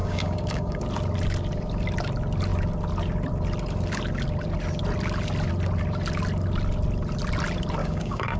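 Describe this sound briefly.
Seawater sloshing and trickling against an outrigger boat, over a steady low hum.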